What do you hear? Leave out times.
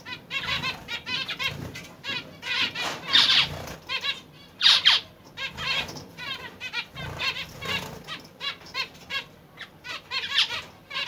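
A flock of caged zebra finches calling constantly, many short calls overlapping.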